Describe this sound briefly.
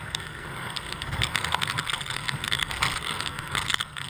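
Skis sliding and scraping over snow during a downhill run.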